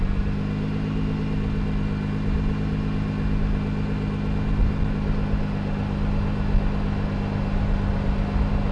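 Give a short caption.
Stock 2024 Nissan GT-R's twin-turbo 3.8-litre V6 idling, heard at the exhaust tips.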